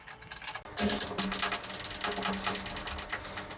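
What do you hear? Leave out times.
A few light metal clicks from a hex key and a boring bar being clamped in a lathe toolpost.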